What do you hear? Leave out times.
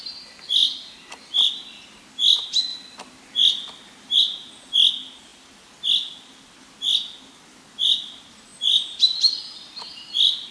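Male common chaffinch calling.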